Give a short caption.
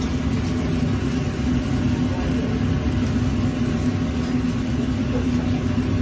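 Steady low rumble and constant drone of kitchen machinery running at a hot griddle station.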